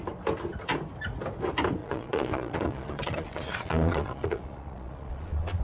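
A Jeep Wrangler's plastic fender flare being pulled off the body: a quick run of clicks and creaks as it is worked loose, with a loud knock about three and a half seconds in as it comes free.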